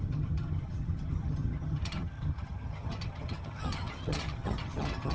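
Riding in a DOTTO road train: the steady low rumble of the moving train, then about two seconds in the rumble eases and the carriage rattles and knocks repeatedly, with a few brief squeaks.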